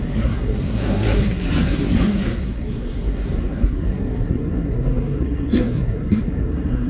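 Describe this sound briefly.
Car driving along a city road: steady low road and engine rumble heard from inside the car, with a few brief louder rushes of noise.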